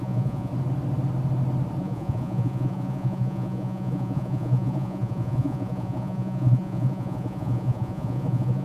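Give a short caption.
Car cruising at a steady highway speed, heard from inside the cabin: an unchanging low hum of engine and road noise.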